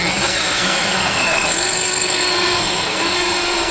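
Cordless drill boring pocket holes with a stepped bit through a pocket-hole jig into a wooden cabinet door frame. It runs continuously as a motor whine that dips in pitch twice and recovers.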